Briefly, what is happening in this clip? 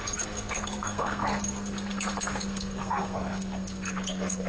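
Dogs play-wrestling, making short, irregular bursts of vocal noise that come and go throughout. A faint low hum slowly falls in pitch underneath.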